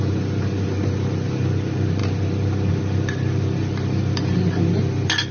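Masala in a frying pan sizzling gently as a yogurt-and-cream paste is stirred in with a spatula, with a few sharp clicks of spoon and spatula against the pan and bowl. A steady low hum runs underneath.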